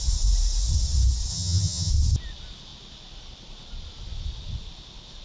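Steady, high-pitched insect chorus with low rumbling underneath; about two seconds in it cuts off abruptly and a fainter, lower-pitched insect drone carries on.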